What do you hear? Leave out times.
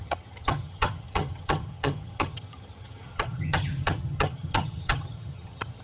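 A steel chisel being struck over and over, its edge chopping into a seasoned chestnut beam to cut out waste wood for a splice joint.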